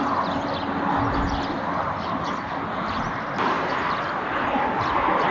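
Outdoor farmyard ambience: small birds chirping in short, scattered calls over a steady background hiss.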